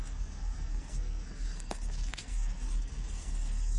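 Low rumbling noise inside a moving cable-car gondola cabin, rising and falling in level, with two short clicks about halfway through.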